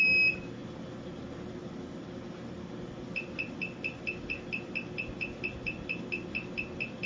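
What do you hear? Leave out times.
AK90+ key programmer beeping while it reads an EWS3 immobiliser chip: a single short beep as the read starts.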